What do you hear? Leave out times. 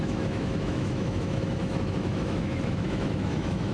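Jet airliner cabin noise during the climb after takeoff: a steady low roar of engines and airflow heard from inside the cabin, with a constant hum running through it.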